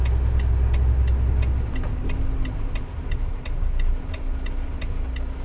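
Truck's turn-signal indicator ticking steadily inside the cab, about three clicks a second, over the low rumble of the truck's engine, which eases a little about one and a half seconds in.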